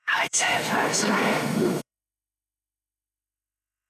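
A faint, low voice speaking quietly for about a second and a half just after the start, then dead silence.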